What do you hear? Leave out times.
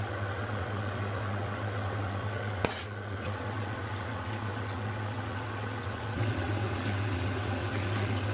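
Scattered knife and dish taps.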